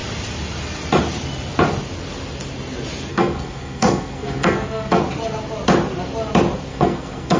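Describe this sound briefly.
Meat cleaver chopping chicken into pieces on a chopping block.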